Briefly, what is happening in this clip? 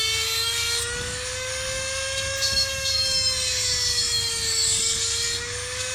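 Dremel rotary tool with a cut-off wheel running at high speed, rough-cutting carbon fibre plate.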